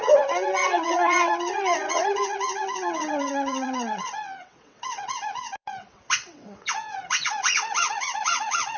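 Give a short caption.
Boxer dog howling along to a squeaky toy being squeezed over and over. The howl comes in long notes that slide up and down in pitch.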